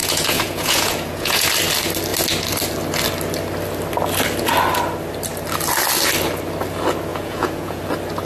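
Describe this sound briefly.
Close-up mouth sounds of someone biting and chewing crisp raw lettuce leaves.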